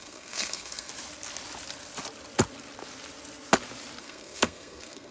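Hand hoe chopping into hard, root-filled soil: three sharp strikes about a second apart, amid faint scraping and rustling of dirt and dry brush.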